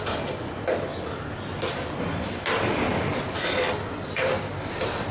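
A metal spoon stirring thick dal in a kadai, scraping and knocking against the pan about five times, over a low steady hum.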